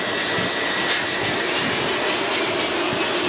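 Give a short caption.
Étendard jet's turbojet running at high power on a carrier's steam catapult before launch.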